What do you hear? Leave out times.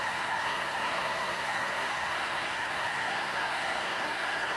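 A 2017 Harley-Davidson Street 750's V-twin engine.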